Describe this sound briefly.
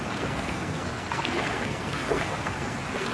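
Steady rushing of a river's current as a man wades across it against the flow.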